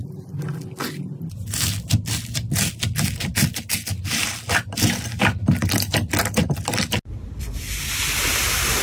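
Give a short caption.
Hands squeezing slime. Foam-bead slime (floam) gives a dense run of small crackles.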